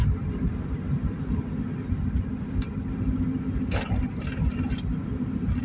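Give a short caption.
Road and engine noise heard inside a moving car: a steady low rumble, louder for a stretch early on, with a few sharp knocks now and then.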